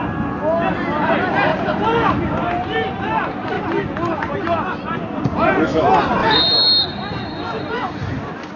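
Footballers' voices shouting and calling to each other across the pitch. About six and a half seconds in, a referee's whistle blows once, a short shrill blast of about half a second, and it is the loudest sound.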